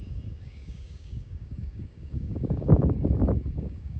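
Wind buffeting the phone's microphone, a gusty low rumble that swells into a stronger gust about three seconds in.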